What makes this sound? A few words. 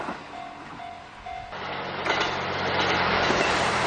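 train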